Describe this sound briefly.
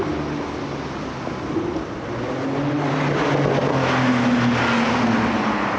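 Supercar engine and exhaust.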